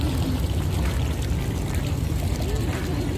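Outdoor ambience: a steady low rumble with faint distant voices.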